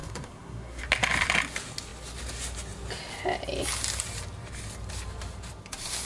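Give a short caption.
Clatter of plastic soap-making tools and containers being handled: a silicone spatula scraping and tapping.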